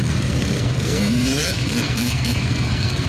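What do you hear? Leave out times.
Small youth dirt bike engine running steadily as it is ridden around, with people talking in the background.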